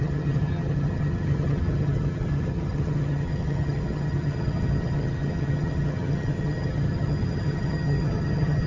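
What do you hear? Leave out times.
Helicopter running as it comes in to land: a steady, fast-pulsing low rotor rumble under a constant high turbine whine.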